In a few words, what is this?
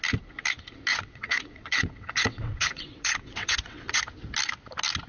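ratchet wrench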